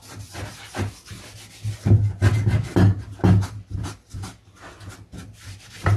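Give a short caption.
A cloth rubbing over the wooden body of a hand plane in uneven strokes, with several louder knocks and bumps.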